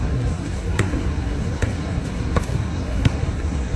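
A basketball being dribbled on an outdoor hard court: six sharp bounces, about one every 0.8 seconds, the last one the loudest. A steady low rumble runs underneath.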